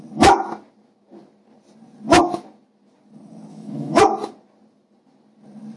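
A large dog barking to beg for food: three loud single barks about two seconds apart, each led in by quieter low grumbling.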